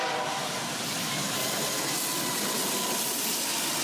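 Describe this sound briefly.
Canadian National diesel freight train approaching, its rumble growing louder.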